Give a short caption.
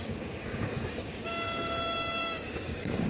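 A BNSF freight train passing at speed, with a steady rumble of wheels on rail that swells and eases.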